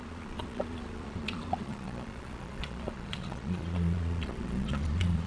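A person chewing raw beef slices with the mouth close to the microphone, with many short, wet smacking clicks.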